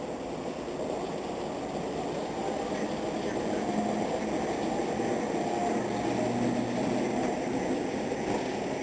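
BR Class 11 diesel shunter's English Electric six-cylinder diesel engine running as it hauls a rail-mounted crane past at close range, with the rolling rumble of the locomotive's and crane's wheels on the track. The steady noise grows a little louder a few seconds in.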